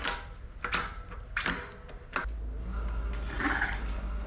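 Workshop handling sounds: a string of sharp clicks and knocks as tools and parts are handled at the bench. A low steady hum comes in about two and a half seconds in and stops shortly before the end.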